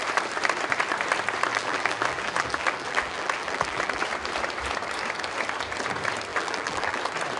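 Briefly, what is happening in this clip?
Audience applauding.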